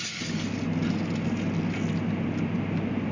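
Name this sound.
whisk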